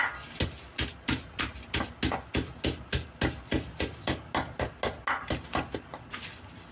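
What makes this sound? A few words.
pounding lemongrass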